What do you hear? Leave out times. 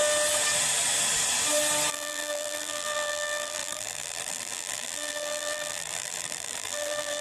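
CNC wood router running as its spindle bit carves a relief pattern into a wooden panel. A steady high whine and hiss.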